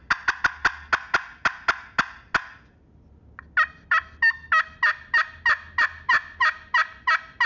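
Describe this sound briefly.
Glass pot turkey call played with a wooden striker.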